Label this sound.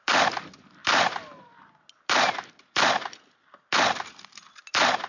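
pistol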